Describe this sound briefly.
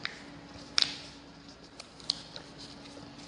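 Sheet of origami paper crinkling and rustling as it is folded and tucked by hand, in a few short crackles.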